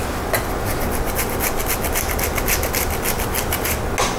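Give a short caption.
A block of Parmesan being grated on a handheld rasp grater: faint, steady scraping.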